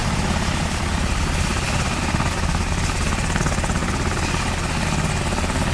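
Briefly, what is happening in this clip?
UH-60 Black Hawk helicopter running on the ground with its rotor turning: a steady, even rotor chop over its twin turboshaft engines, with a thin steady high whine on top.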